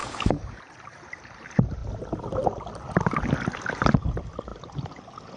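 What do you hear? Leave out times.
Creek water rushing steadily through a small sluice box over gravel.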